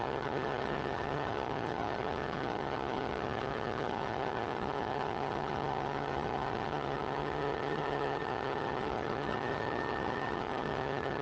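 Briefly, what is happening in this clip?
Inside a 2011 New Flyer Xcelsior XD40 transit bus under way: its Cummins ISL9 inline-six diesel and Allison B400R6 automatic transmission running steadily with road rumble, carrying several held whining tones.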